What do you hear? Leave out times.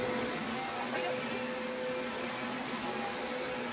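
Upright carpet shampooer running with a steady motor hum while being pushed back and forth over carpet.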